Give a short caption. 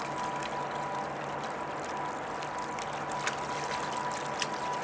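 Water lapping and trickling along the riverbank, over a steady low hum with a few held tones from the large container ship passing close by. A few sharp clicks stand out briefly.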